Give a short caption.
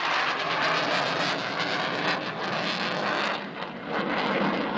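Twin jet engines of a MiG-29 fighter in a hard, vapour-trailing turn.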